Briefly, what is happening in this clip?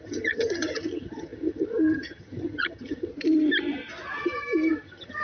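Pigeons cooing over and over in low soft phrases, with short high bird chirps and a brief call cutting in between them.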